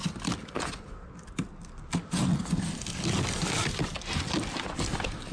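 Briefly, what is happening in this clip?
A cardboard box being slit open and handled: scattered taps and clicks.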